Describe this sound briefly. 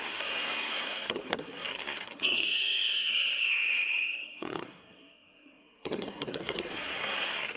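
A 102-shot fireworks cake firing in rapid sequence: quick launch thumps and bangs over dense crackling.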